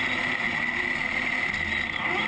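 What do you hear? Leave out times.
Electric drive motors and gearboxes of a FIRST Robotics Competition robot whining up and down in pitch as it drives and manoeuvres, heard up close from a camera mounted on the robot.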